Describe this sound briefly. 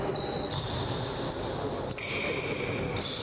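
Basketball being dribbled on a hardwood gym floor, with many short, high sneaker squeaks as players shuffle and cut around the court.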